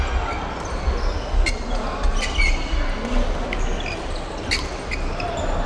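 Badminton play in a large indoor hall: sharp cracks of rackets striking the shuttlecock a few times, and short squeaks of court shoes on the floor, over a steady low rumble of the hall.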